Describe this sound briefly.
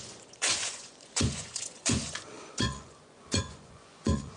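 A long iron pounding rod striking crisp fried dried red chillies and spices in a stone mortar, crushing them into sambar powder.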